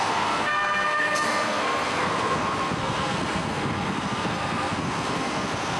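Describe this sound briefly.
A trumpet playing a few held notes.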